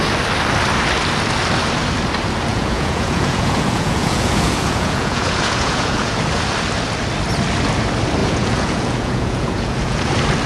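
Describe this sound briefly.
Azimut flybridge motor yacht cruising past.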